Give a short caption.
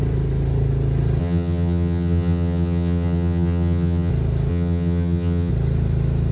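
Toro SnowMaster 824 QXE snowblower's single-cylinder engine running steadily under load while it clears and throws snow.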